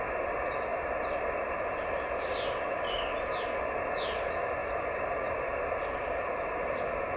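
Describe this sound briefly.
Hiss from an Icom IC-910H receiver on 432 MHz SSB: a steady band of noise that stops sharply above about 2.7 kHz.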